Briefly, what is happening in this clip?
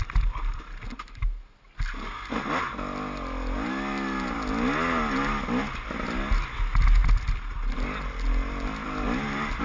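KTM enduro motorcycle engine revving up and down as the bike is ridden hard along a muddy, rutted trail, with knocks and scrapes from the ground.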